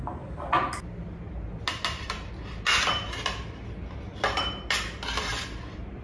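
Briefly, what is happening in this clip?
Table knife scraping and tapping on a ceramic plate in short, irregular strokes, cutting bread into cubes and sliding them off into a bowl.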